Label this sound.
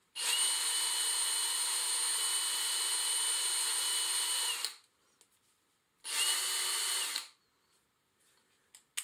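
cordless drill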